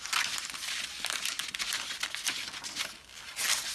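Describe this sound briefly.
A plastic sheet protector crinkling and paper rustling as a printed sheet is worked inside it beneath stuck-on plastic wipes-container lids, with many small sharp clicks and taps.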